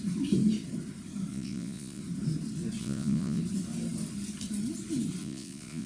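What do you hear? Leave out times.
Low, indistinct murmur of voices in a hall.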